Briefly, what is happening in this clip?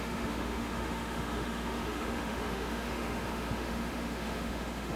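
Farm tractor engine running steadily as the tractor drives along a road, heard from the driver's seat.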